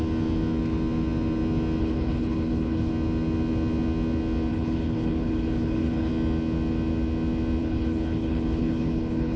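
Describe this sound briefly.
Boeing 737-800 cabin noise in the climb after takeoff: the steady drone of its CFM56-7B turbofan engines, with several held tones over a low rushing rumble, heard from inside the cabin.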